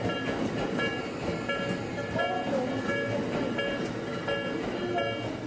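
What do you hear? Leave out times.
Tokyo Metro 13000 series train running past at close range, a steady rumble of wheels on rail.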